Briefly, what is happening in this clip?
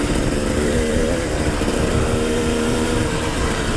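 2018 KTM 300 TPI's fuel-injected two-stroke single-cylinder engine revving on and off the throttle as the dirt bike is ridden along a dirt track. Its pitch climbs and drops several times.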